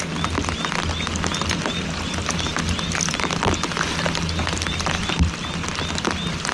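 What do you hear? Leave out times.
Raindrops pattering irregularly on the packraft's taut wet fabric deck and the lake surface, with a few sharper drop hits standing out. Under it runs the even ticking of a spinning fishing reel being cranked.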